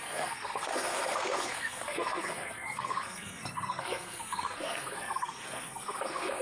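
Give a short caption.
Wild animal calls: many short, high chirps and yelps coming irregularly, over a steady high hiss.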